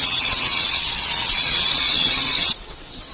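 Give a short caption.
Angle grinder with an abrasive disc grinding down a TIG weld on stainless steel.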